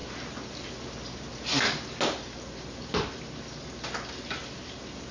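Kitchen handling sounds while mayonnaise is squeezed onto a toasted bun and spread: a brief crackle about one and a half seconds in, then a few sharp clicks, over a steady faint hiss.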